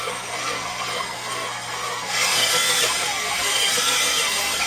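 Right-angle drill running with a large Milwaukee bit, cutting a half-inch hole through a UTV's clutch cover. About two seconds in the cutting gets louder and harsher, with a squealing whine that rises and falls in pitch as the bit bites.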